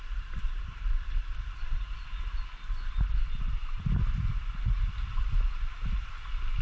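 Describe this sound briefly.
Small rocky mountain stream running with a steady rush, overlaid by wind buffeting the microphone in low, irregular gusts.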